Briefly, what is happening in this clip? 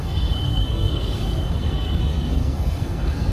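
Steady low background rumble.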